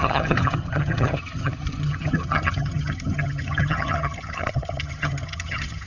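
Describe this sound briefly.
Underwater splashing and bubbling from swimmers working a net, muffled through an underwater camera, with many irregular knocks.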